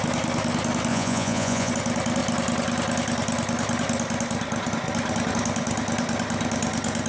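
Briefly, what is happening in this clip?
25 hp V-twin engine with homemade pipe-nipple mufflers running loud and steady.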